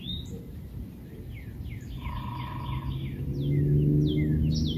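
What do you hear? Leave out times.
Small songbirds chirping and singing, many short quick falling notes throughout.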